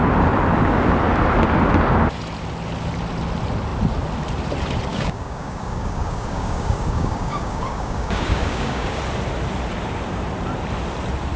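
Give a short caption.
Wind blowing on the microphone over open lake water, with waves washing among floating pancake ice.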